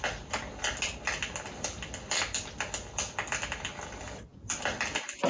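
Light, irregular clicks and taps at close range, with one sharper knock about five seconds in.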